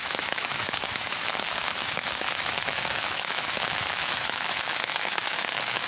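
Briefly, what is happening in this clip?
Steady rain falling on leaves and grass: a dense, even hiss of many small drops.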